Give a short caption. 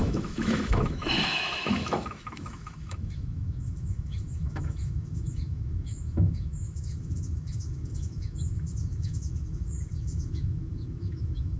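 Small birds chirping: many short, faint, high chirps over a steady low rumble.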